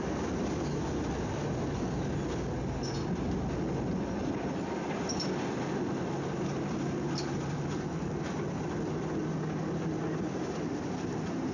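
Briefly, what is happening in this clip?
Tram running on its rails: a steady rumble of wheels on track.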